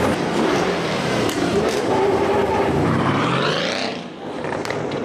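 Tuned Mercedes-Benz CLS 63 AMG's twin-turbo V8 breathing through a Fi aftermarket exhaust, accelerating away. The engine note climbs steeply in pitch for about a second, drops off briefly about four seconds in, then picks up again.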